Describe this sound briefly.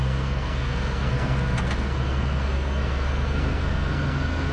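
New Holland 1069 self-propelled bale wagon's engine running as the machine is driven, heard from the open cab.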